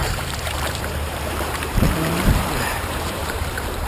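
A hooked sea bass splashing at the surface while being played on a lure rod, over a steady wash of sea water and wind. A brief low hum is heard about two seconds in.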